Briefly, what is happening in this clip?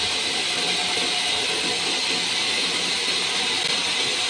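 Sawmill band saw cutting a large pine log, a loud, steady noise with a high hiss.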